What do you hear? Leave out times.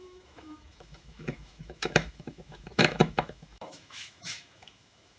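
Irregular metallic clicks and knocks of hand tools working nuts, bolts and screws, with a few louder clinks among them.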